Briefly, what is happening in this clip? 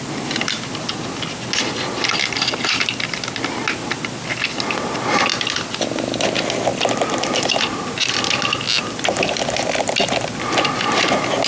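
Plastic Transformers Masterpiece action figure being transformed by hand: irregular sharp clicks and snaps of its joints and panels being moved and locked into place.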